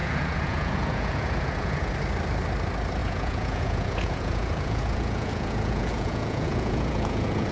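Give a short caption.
Volkswagen Touran 1.9 TDI four-cylinder turbodiesel engine idling steadily, with an even low throb.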